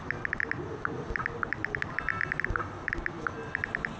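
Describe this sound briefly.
Smartphone on-screen keyboard tap sounds: quick runs of short, high-pitched ticks as a message is typed, broken by brief pauses.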